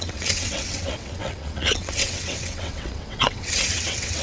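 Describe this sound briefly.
A pit bull panting hard, in a run of short, hissy breaths with a steady low hum underneath.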